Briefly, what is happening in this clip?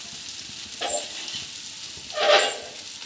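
Noodles stir-frying in a kadhai with a steady sizzle, tossed and stirred with metal utensils.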